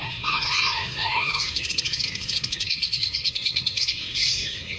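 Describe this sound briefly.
A flock of caged lovebirds chirping and chattering continuously, with many rapid, high calls overlapping, over a low steady hum.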